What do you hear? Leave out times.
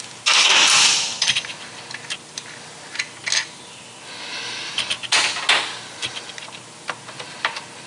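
Hand ratchet clicking in short runs as the bolts of a motorcycle's shifter assembly are undone, with metal tools and parts clinking.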